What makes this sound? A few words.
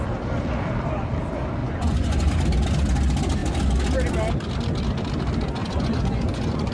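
powerboat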